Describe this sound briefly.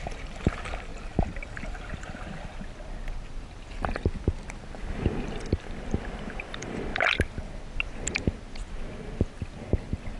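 Muffled underwater sound of a freediver moving through a lake.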